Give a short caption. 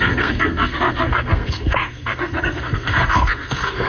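A dog panting softly.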